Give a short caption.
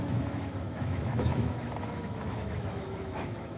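Intercity bus on the move: steady engine and road rumble with short rattles and knocks.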